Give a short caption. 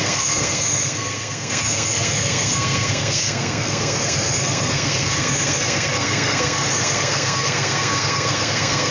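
GE Class 34 diesel-electric locomotive running under way, heard from its cab: a steady low engine drone over wheel and rail noise.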